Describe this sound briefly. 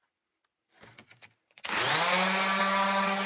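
A few short brushing strokes of a bristle hand brush sweeping sawdust off a wooden board.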